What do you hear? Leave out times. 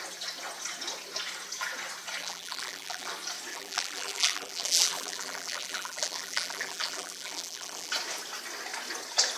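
Water circulating through a small aquaponics fish tank, splashing and trickling steadily.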